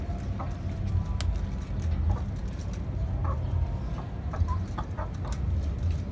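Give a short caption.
Chickens clucking now and then over a steady low hum, with scattered light clicks and rustles.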